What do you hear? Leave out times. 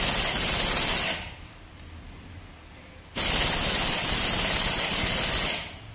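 Pneumatic impact wrench hammering on the nut of a scooter's CVT drive pulley.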